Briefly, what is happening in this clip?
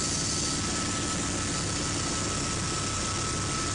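Helicopter heard from inside the cabin while descending to land: loud, steady turbine whine over the rapid low beat of the rotor.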